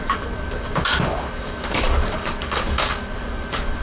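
A few sharp plastic clicks and knocks, about a second apart, as the dust canister of a Hoover WindTunnel 2 upright vacuum is handled and lifted off its body; the vacuum is switched off.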